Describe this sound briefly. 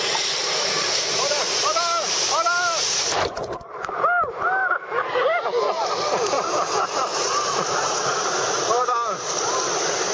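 River rapids rushing and splashing around a raft, with people whooping and yelling over the water several times.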